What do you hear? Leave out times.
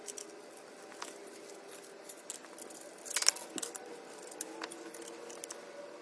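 Small metallic clinks and taps of tools and parts being handled.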